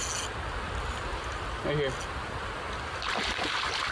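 River water running steadily, with a brief louder rush of noise near the end.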